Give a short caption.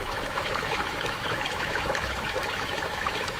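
Steady sound of running water, trickling like a small stream.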